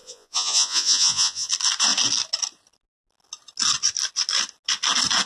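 A banana flower being cut up with a blade: two spells of rapid cutting strokes through its fibrous bracts, the first from about half a second in to nearly three seconds, the second from about three and a half seconds to near the end.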